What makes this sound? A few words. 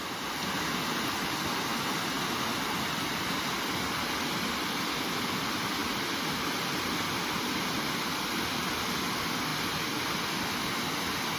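river water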